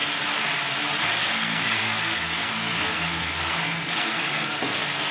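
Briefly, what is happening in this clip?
Chopped ginger and soy sauce sizzling steadily in a non-stick frying pan while a wooden spatula stirs them, over a faint steady low hum.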